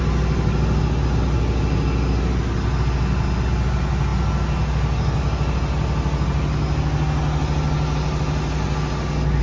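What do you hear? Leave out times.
Lobster boat's inboard engine running steadily under way, heard from inside the wheelhouse.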